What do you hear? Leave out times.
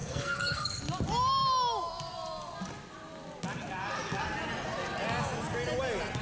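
Basketball dribbled on a hardwood gym floor, sharp bounces echoing in a large hall, with indistinct voices calling during play.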